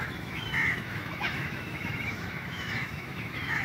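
Birds calling outdoors: short calls repeating about once a second, with a few quick chirps, over a steady low rumble.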